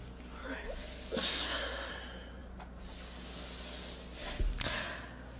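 A person's long breath out, like a sigh, followed by a faint click near the end.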